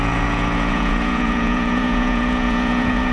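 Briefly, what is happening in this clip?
Motorcycle engine running at road speed, its pitch climbing slowly as it pulls.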